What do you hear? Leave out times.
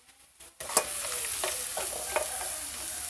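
Stir-frying in a frying pan: a spatula scraping and knocking against the pan as chicken, bell pepper and cashews sizzle steadily in oil.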